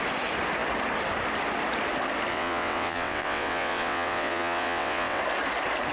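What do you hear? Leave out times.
A shallow woodland stream rippling over stones and small riffles, a steady babble of running water.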